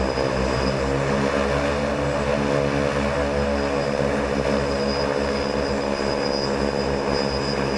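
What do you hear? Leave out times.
Manned multirotor flying platform hovering low: a steady drone of many spinning propellers, its pitch wavering slightly up and down as the rotors change speed to hold it in the air.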